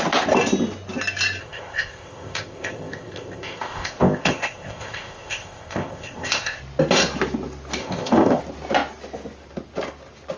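Irregular clinks, knocks and rattles of small old objects, a metal canister and small boxes, being picked up and handled while rummaging through a box. The sharpest knocks come about four and seven seconds in.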